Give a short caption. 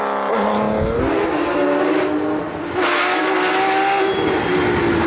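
Rally cars being driven hard one after another, engines revving up with the pitch rising through each gear and dropping back at the shifts. The first is a classic Porsche 911.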